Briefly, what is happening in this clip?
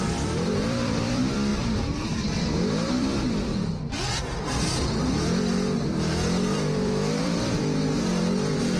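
Ford Mustang RTR drift car's V8 engine heard from inside the cabin, revving hard and constantly rising and falling in pitch under throttle through a drift run.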